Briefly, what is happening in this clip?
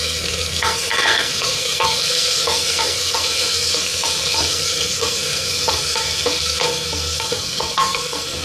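Sliced onions sizzling in hot oil and ghee in an aluminium pressure cooker, stirred with a wooden spatula that knocks and scrapes against the side of the pot many times.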